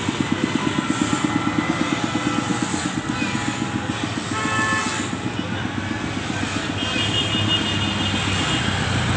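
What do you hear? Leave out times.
Road traffic passing close by: motor vehicles, motorcycles among them, with a rumble that swells and fades as they go past.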